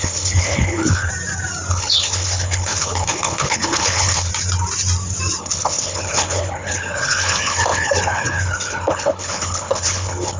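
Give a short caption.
Soft wet red dirt chunks crumbling in a basin of water as hands squeeze them.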